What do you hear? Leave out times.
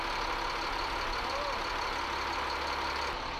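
Diesel engine of an M142 HIMARS launcher truck running steadily, with a low rumble.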